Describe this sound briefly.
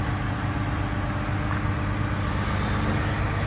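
Cat 349 hydraulic excavator's diesel engine running steadily under load as the boom and bucket are worked.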